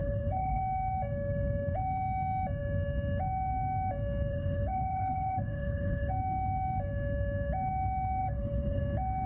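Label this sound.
level crossing siren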